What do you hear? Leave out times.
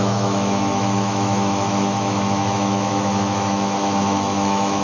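Electric motor of a homemade lawn mower running steadily at full speed with its blade spinning free, a constant hum and whine.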